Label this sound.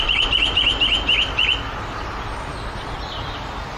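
bird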